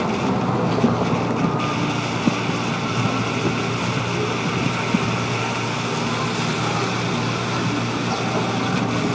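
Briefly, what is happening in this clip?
Steady road noise inside a moving car.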